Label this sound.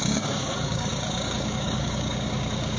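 truck engine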